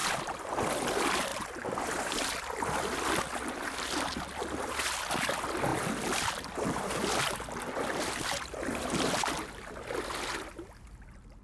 Soundscapes > Nature
A recording of me wading through water knee deep.